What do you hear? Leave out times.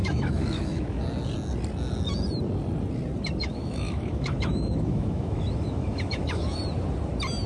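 Seagulls giving scattered short, high squeaky calls over a steady low rush of wind and surf.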